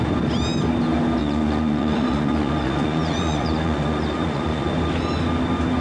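BNSF diesel locomotives idling with a steady low engine rumble and a thin high whine. Birds call in short arching chirps several times over the top.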